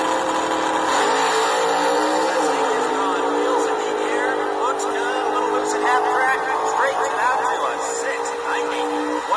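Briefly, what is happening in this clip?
Recorded drag-race engine sound played by a vintage drag-racing toy.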